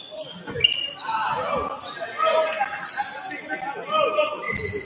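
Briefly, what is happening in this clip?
Basketball bouncing on a hardwood gym floor during play, mixed with many voices of players and spectators calling out.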